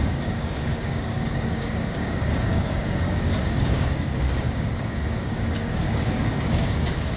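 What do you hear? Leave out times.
Scania K230UB bus's rear-mounted five-cylinder diesel engine running while the bus drives, heard from the back of the passenger cabin over road and tyre noise.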